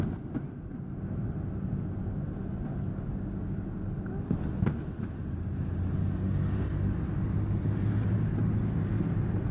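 Car engine running and road noise heard from inside the moving car, a steady low hum. Two sharp bangs stand out, one just after the start and one about halfway through.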